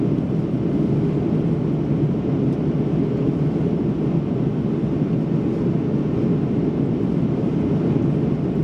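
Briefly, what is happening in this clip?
Airbus A330 airliner cabin noise in flight: the steady low rush of the engines and airflow, heard from inside the cabin by a window.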